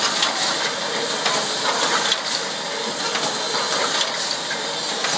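Wire mesh welding machine running: a steady hiss with irregular sharp clacks.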